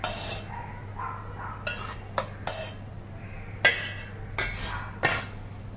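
Metal cookware clinking and scraping: about seven short, sharp knocks as a pan of fried tempering is emptied into a steel bowl and set aside.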